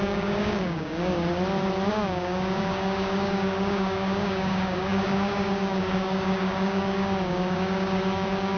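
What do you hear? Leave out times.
Quadcopter drone's motors and propellers humming steadily, heard close from the camera slung beneath it, a buzz made of several pitches at once.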